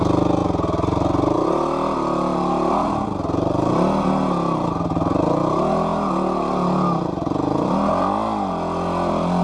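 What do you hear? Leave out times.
Yamaha WR250F four-stroke single-cylinder dirt bike engine running under load, its revs rising and falling over and over as the throttle is worked over rough, rocky ground.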